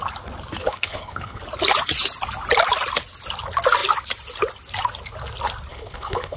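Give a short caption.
Small waves lapping and trickling on a sandy, pebbly lake shore, with many irregular small splashes over a low steady rumble.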